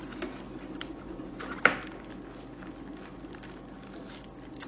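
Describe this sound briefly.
A cardboard brownie box opened and handled on a stainless-steel cold plate: scattered sharp taps and knocks.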